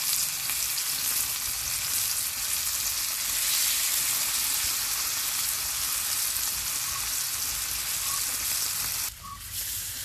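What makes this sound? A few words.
frying food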